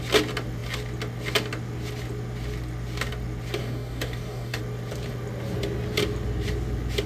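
A cloth rag rubbing and wiping over a painted plastic stormtrooper armor piece, taking off weathering paint. Scattered light clicks and taps come from the plastic being handled, over a steady low hum.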